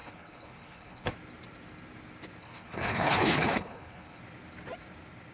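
Sectional garage door being pulled down: a click a little before one and a half seconds in, then about a second of the door rolling down its tracks, ending in a sharp thump as it lands.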